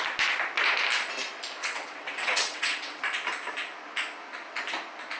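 Wooden Jenga blocks toppling in a chain reaction: a run of quick wooden clacks and taps as blocks knock into each other and fall onto the table.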